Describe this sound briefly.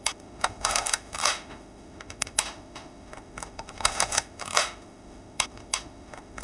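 Typewriter keys clacking in irregular bursts.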